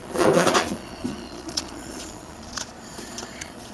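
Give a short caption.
Handling noise from the metal housing and shaft of an old Model A Ford wiper motor being turned over in the hands.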